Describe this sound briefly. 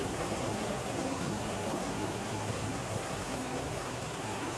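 Steady rush of a shallow river running over rocks.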